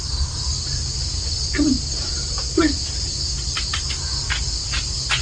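Steady high-pitched insect chorus, faint, with a few light clicks and two brief soft low sounds about one and a half and two and a half seconds in.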